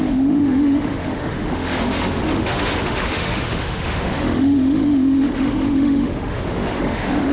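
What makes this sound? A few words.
dirt bike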